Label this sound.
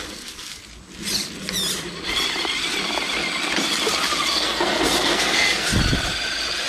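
RC car motor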